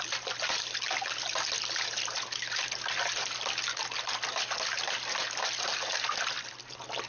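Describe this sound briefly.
Airedale terrier puppy pawing and splashing water in a plastic tub.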